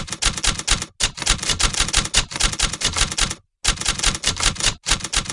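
Typewriter keys clacking in quick runs of about six or seven strokes a second, broken by short pauses about half a second in and about three and a half seconds in. The sound is an edited-in effect that starts and stops abruptly out of dead silence.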